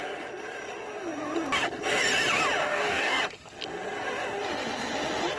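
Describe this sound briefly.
1/10-scale RC crawler truck's electric motor and drivetrain whining, the pitch rising and falling as the throttle changes.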